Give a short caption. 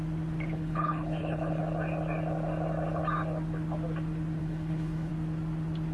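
Steady, even drone of a fire truck's diesel engine running at the scene.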